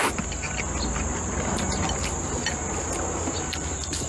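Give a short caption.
Close-up eating sounds: thick sweet potato noodles slurped into the mouth and chewed, in a few short wet slurps.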